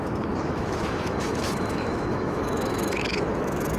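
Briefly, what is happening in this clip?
Cat purring steadily close to the microphone: a continuous low rumble.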